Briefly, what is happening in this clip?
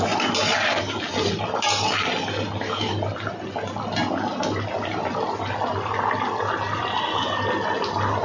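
A metal spatula stirring and scraping in a pan of egg korma.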